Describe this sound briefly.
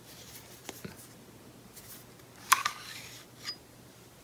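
Light metal handling noises from a CZ 75 SP-01 pistol as its slide is slid forward off the frame during field-stripping.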